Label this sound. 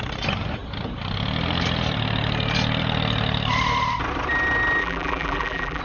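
vehicle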